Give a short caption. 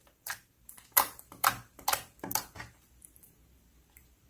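Clear slime being squeezed and folded by hand, giving crisp clicking and popping sounds. The clicks come in several quick runs with short quiet pauses between them.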